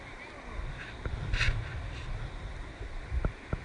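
Wind rumbling on the microphone over the sound of flowing river water around a kayak, with a short splash about one and a half seconds in and two light knocks near the end.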